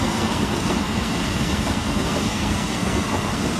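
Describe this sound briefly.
Keikyu electric trains running past on the tracks, with steady wheel-on-rail noise.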